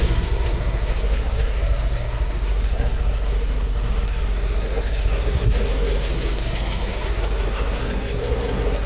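A car engine idling steadily, heard as the door stands open, with a faint steady hum over it. A single thump comes about five and a half seconds in.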